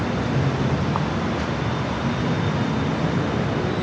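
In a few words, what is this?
road traffic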